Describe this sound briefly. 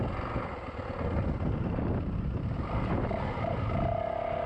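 Yamaha dirt bike engine running while riding a trail, with rough wind and riding noise on the microphone and a steady engine note that comes and goes.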